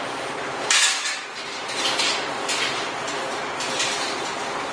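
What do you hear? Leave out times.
Galvanised steel sow stalls and feeders clanking and rattling as sows move in them.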